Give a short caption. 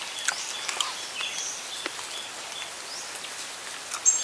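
Outdoor ambience with short bird chirps, under scattered clicks and knocks from eating and cutting a whole roast chicken with a cleaver on a wooden board.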